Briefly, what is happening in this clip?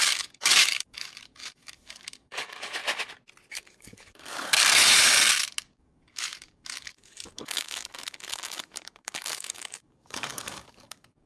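Candy rattling out of boxes and bags into a divided plastic tray, with candy wrappers crinkling and tearing, in a series of short bursts.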